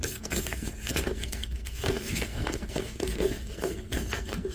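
Plastic zip pouch in a ring binder crinkling and rustling as hands open it and slide paper bills inside, with many small irregular clicks and rustles.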